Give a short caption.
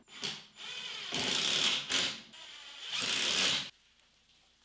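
Cordless drill running in several short bursts.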